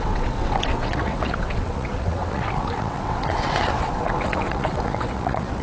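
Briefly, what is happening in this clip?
Czechoslovakian wolfdog gnawing and chewing an apple held between its paws.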